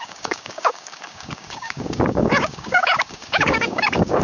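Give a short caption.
Repeated short, wavering animal calls heard over footsteps on a gravel path.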